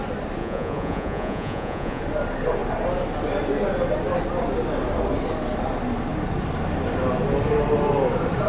Jakoministraße, Graz, Österreich - Sunny Saturday
You can hear people talking, birds, traffic on this sunny saturday afternoon. It was the first day that all shops were allowed to open again after the first long Lockdown for COVID-19 in Austria.
Steiermark, Österreich, 2 May, 17:29